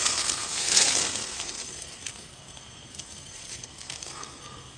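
Dry grass tinder bundle rustling and crinkling as it is handled and folded around a glowing coal. The handling dies down after about two seconds.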